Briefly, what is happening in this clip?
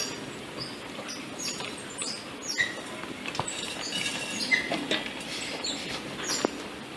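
Spoon scraping and knocking against the inside of a stainless steel pot while cooked sago with sugar is stirred, heard as faint, irregular clicks and scrapes.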